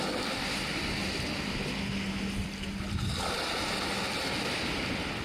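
Small waves breaking and washing up on a pebble beach. The surf swells right at the start and again about three seconds in. Wind rumbles on the microphone, and a faint steady hum sits underneath.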